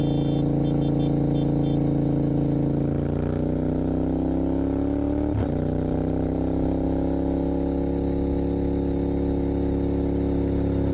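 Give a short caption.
Yamaha Tracer 7's 689 cc parallel-twin engine through an open GPR exhaust with the dB killer removed, pulling hard through the gears.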